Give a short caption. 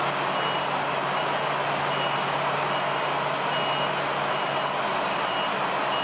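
Airbus A320-211's CFM56 jet engines idling with a steady roar.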